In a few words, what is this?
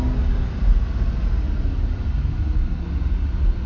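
car engine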